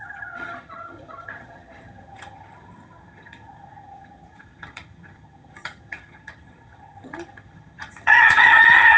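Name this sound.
rooster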